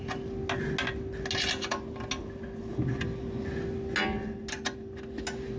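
Irregular metallic clicks and clinks of hand tools being worked on the bike, a few single ticks and two short quick clusters, over a steady low hum.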